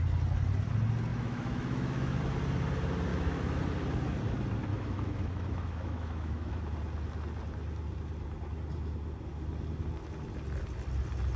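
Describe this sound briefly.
1965 International CO1600 cab-over truck's engine running as it drives past.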